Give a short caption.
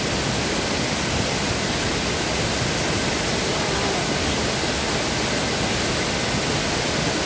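Small waterfall pouring over a stone weir into a pool: a steady, even rush of falling water.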